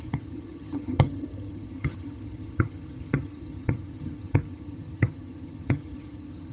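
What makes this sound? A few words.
clicks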